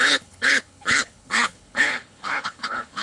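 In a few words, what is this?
duck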